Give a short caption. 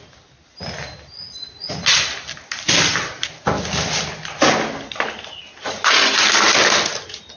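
Footsteps crunching and scraping over grit, gravel and broken debris on a concrete floor, several uneven steps.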